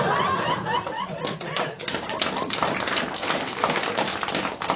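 Audience laughing, then breaking into applause about one and a half seconds in, many hands clapping.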